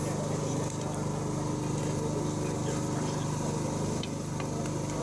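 Steady hum of a running machine, with a few faint ticks in the second half.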